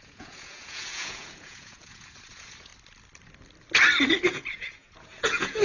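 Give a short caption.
Short bursts of a person's voice.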